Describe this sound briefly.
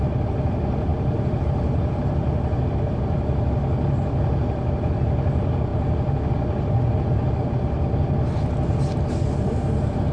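Interior sound of a 2004 Neoplan AN459 articulated transit bus under way, its Caterpillar C9 ACERT diesel engine howling at a steady pitch over constant road rumble.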